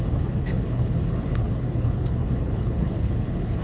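Steady low rumble of background noise, with a few faint ticks about a second apart.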